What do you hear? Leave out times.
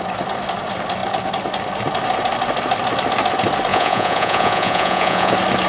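Singer 20U industrial zigzag sewing machine running steadily, sewing a narrow satin stitch.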